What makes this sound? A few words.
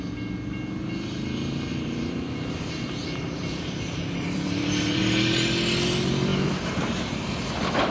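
freight train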